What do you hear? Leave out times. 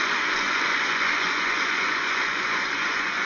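Audience applauding.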